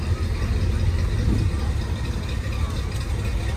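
Steady low rumble with faint chatter from a beach crowd.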